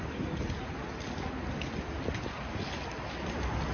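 City street ambience on a wintry avenue: a steady low rumble of traffic with wind buffeting the microphone, and a few faint footsteps and passing voices.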